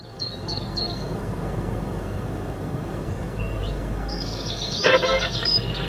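Steady low outdoor background noise with a bird chirping four quick times in the first second and giving one rising call midway. Near the end, a vintage wooden tabletop radio comes in with a dense, busy sound as its dial is turned.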